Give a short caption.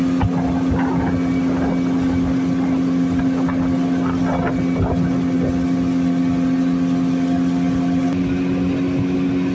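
Outboard motor of a wooden river longboat running steadily under way: a constant drone with water rushing beneath.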